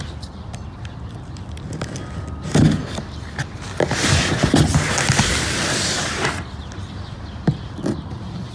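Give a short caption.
Cardboard shipping box being cut open with a folding knife: two sharp knocks on the box.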